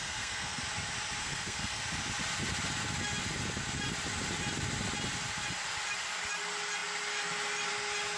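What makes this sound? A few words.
CNC router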